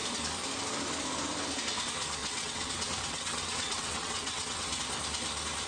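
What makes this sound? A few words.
car engine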